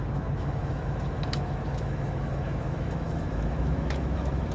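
Boat engine running steadily with a low drone, and a couple of faint ticks.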